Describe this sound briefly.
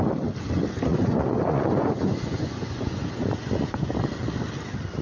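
Gusty wind rumble on the microphone mixed with the running noise of the moving vehicle it is filmed from, a dense uneven rumble with no steady engine note standing out.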